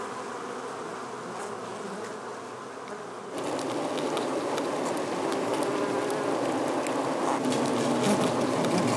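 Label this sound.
honeybees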